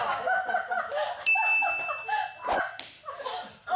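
Short voice-like sounds, then a high, steady, bell-like ding about a second in that holds for about a second and a half. A sharp click comes near the end of the ding.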